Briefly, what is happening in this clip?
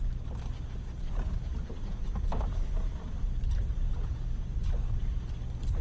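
Canoe being paddled.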